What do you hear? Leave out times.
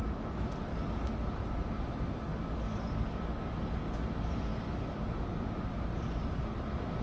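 Ginger stray cat purring steadily, a low fluttering rumble, while its head and cheek are stroked.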